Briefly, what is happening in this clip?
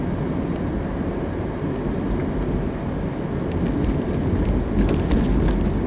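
Steady tyre and engine noise of a car driving at road speed, heard from inside the cabin, with a few faint ticks.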